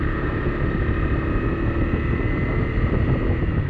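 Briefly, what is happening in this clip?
Honda CRF250 Rally's single-cylinder engine running steadily while the motorcycle rides along a dirt road, with wind buffeting the microphone.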